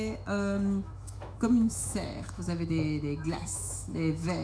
Canal, Bruxelles, Belgique - Waterbus on the canal with guide talking